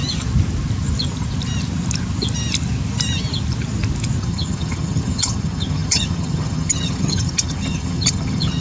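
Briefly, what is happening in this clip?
Snail shells clicking as they are handled and picked at: a few sharp clicks.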